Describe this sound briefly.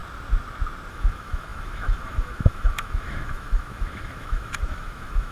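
Muffled, irregular low thumps on a chest-mounted action camera in its waterproof housing as its wearer wades and casts in floodwater, over a faint steady hum.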